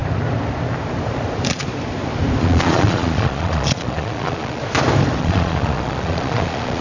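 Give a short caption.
Aerial firework shells bursting in a night display.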